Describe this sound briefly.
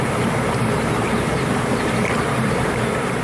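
Steady low drone of a 65 m car ferry's engines and propellers as it heads away, over the wash of its wake.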